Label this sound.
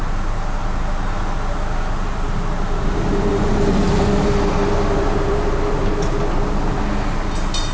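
freight train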